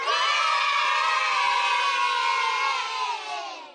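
A group of voices, likely children, cheering together in one long shout that drifts slightly down in pitch and fades out near the end.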